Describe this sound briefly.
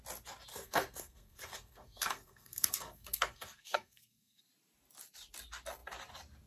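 Scissors snipping through a laminated paper cutout, cutting by hand: a long run of small irregular clicks.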